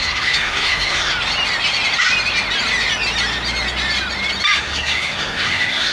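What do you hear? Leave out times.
A dense, continuous chorus of many birds chirping and squealing together, with three louder, sharp calls standing out.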